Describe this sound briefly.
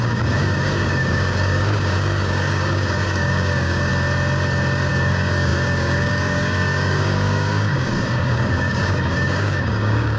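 Dirt-track race car's V8 engine running hard at racing speed, heard on board the car on a clay oval. The engine note drops and climbs again several times as the car goes through the turns and down the straightaways.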